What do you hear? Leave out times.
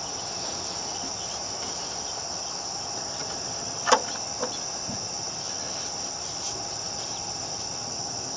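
Steady high-pitched chirring of insects.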